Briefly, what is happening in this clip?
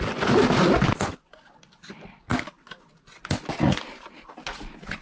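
Cardboard and plastic packaging of a toy blaster box being opened.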